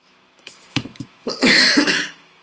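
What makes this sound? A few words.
cough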